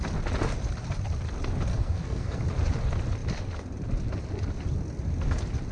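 Mountain bike descending a rough dirt trail at speed: wind buffeting the microphone in a steady rumble, over tyre noise on dirt and many short knocks and rattles from the bike over bumps and roots.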